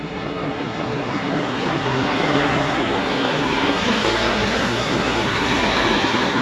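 Road traffic passing close by: cars driving past with a steady rush of tyre and engine noise that builds over the first couple of seconds.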